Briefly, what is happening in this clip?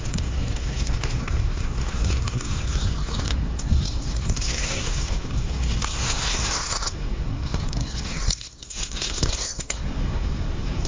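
Thin peel-off film being lifted with tweezers and pulled away from smooth surfaces.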